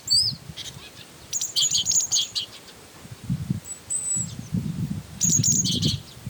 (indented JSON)
{
  "title": "Marmashen Monastery Rd, Vahramaberd, Armenia - Monastery at Marmashen under fresh snowfall",
  "date": "2016-02-19 10:40:00",
  "description": "The abandoned monastery at Marmashen, Armenia, under fresh snowfall.",
  "latitude": "40.84",
  "longitude": "43.76",
  "altitude": "1536",
  "timezone": "Asia/Yerevan"
}